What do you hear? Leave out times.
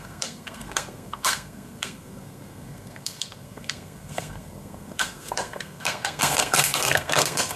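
Plastic packaging of a DIY gummy-candy kit crinkling and rustling as it is handled and opened.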